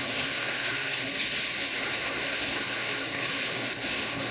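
Steady drone of a longline fishing boat's engine and deck machinery under a constant rush of sea water and hiss.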